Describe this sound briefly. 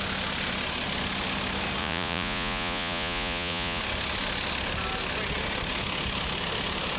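Steady drone of large diesel engines idling, with a low hum underneath and no sudden changes.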